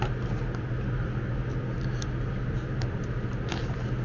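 Handling of the plastic 9-pin connectors of an e-bike motor extension cable and its plastic bag: a scatter of light clicks and rustles, the strongest click near the end, over a steady low hum.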